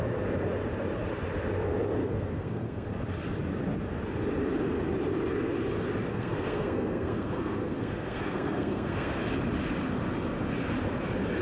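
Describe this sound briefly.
Twin jet engines of an Airbus A320 airliner on its landing roll: a loud, swelling roar, typical of reverse thrust, for the first part.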